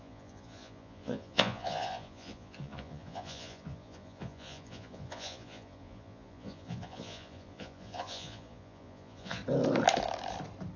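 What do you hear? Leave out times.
A puppy growling in play, with scattered sharp knocks and clicks as it paws and bites at a metal baseboard door stop.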